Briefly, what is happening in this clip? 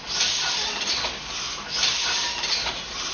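A 1972 Heidelberg Original Windmill platen press running a hot foil stamping job.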